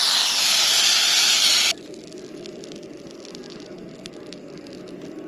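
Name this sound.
sizzling butter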